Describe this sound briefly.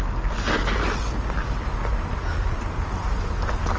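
Mountain bike riding down a rough dirt trail: a continuous rattle and clatter of the bike and its tyres over the ground, with a steady low wind rumble on the microphone.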